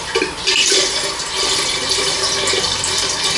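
Water running from a pump on a large bottled-water jug into a kettle: a steady trickling stream. A few light knocks come between about half a second and half a second in.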